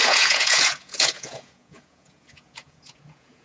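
An Upper Deck hockey card pack's wrapper crinkling as it is torn open, a noisy rustle lasting about a second and a half. After it come a few faint ticks.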